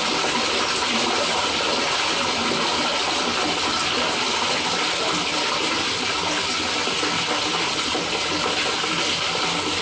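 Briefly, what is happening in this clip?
Backed-up waste water pouring out of an inlet pipe and along the channel of a drain inspection chamber, draining away now that the tissue blockage has been cleared. The flow slowly eases.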